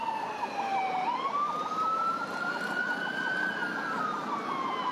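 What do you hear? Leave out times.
Police siren wailing in a slow cycle: each sweep rises quickly.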